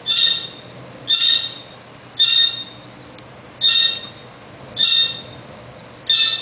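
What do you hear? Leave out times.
Meyer's parrot calling off camera.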